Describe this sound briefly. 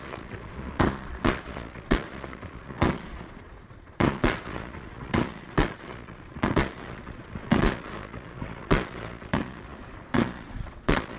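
Consumer firework battery (a 4-in-1 'Bombebrian' cake) firing shot after shot as its shells burst in the air.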